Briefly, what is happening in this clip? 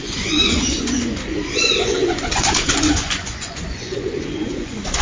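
Teddy pigeons cooing in a loft, low coos following one another throughout, with higher chirps now and then.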